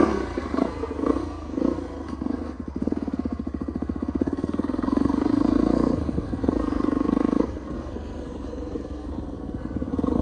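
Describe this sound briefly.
Dirt bike engine running and being ridden, heard from on the bike, its pitch rising and falling as the throttle is opened and closed.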